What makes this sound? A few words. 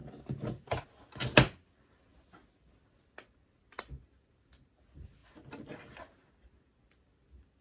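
LEGO bricks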